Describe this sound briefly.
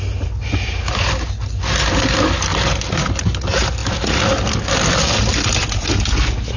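Cabin air filter being pulled out of its plastic housing behind the glove box.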